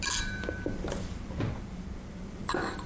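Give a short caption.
Glassware and tableware clinking at a dinner table: a scattered series of light clinks and knocks, several ringing briefly like glass.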